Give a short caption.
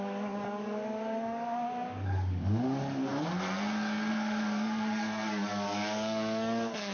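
Rally cars at full throttle on a special stage, one after another. Engine pitch climbs and drops sharply through gear changes and lifts for corners.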